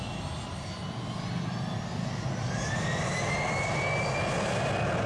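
Gulfstream business jet's twin jet engines running at high power as it rolls down the runway on its takeoff run. The loud roar grows a little louder, with a thin whine that climbs steadily in pitch from about two seconds in.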